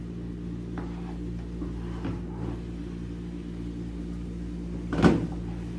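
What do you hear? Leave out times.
A steady low hum with several held tones.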